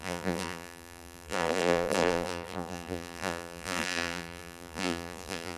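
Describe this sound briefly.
Metal parts knocking and clattering as a stay bar is fitted to a tractor's rear linkage: a series of sharp knocks with some scraping.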